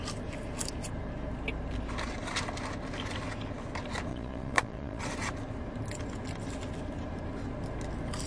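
French fries being chewed while the paper fries carton and bag are rustled and handled, giving scattered crackles and crinkles, with one sharp click about four and a half seconds in. A steady low hum of the car cabin runs underneath.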